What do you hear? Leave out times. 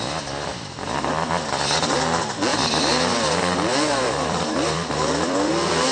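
Honda motocross bike engine revving hard on a steep dirt climb, its revs surging up and down rapidly.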